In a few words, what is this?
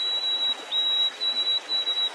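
water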